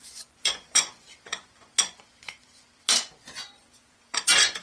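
A string of sharp clicks, taps and short scrapes of hand tools being handled on a workbench, with a longer rattling clatter about three seconds in and the loudest near the end: a ruler laid down on the bench and a square picked up and set against the workpiece.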